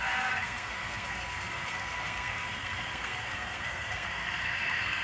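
HO scale model train sound: a horn sounding steadily stops about half a second in, then a steady diesel-engine-like rumble with hiss carries on and grows slightly louder near the end.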